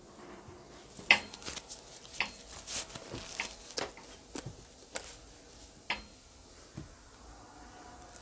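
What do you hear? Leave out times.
Footsteps and handling knocks on a wooden deck.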